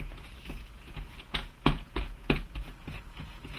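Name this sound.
scrubbing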